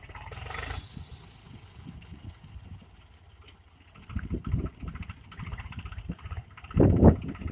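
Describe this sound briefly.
Swaraj 735 FE tractor's three-cylinder diesel engine running steadily as it pulls a tined cultivator through dry soil, with wind buffeting the microphone in irregular gusts.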